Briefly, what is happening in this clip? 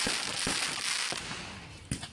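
Aerial fireworks going off: a rapid string of sharp bangs over a dense crackling hiss.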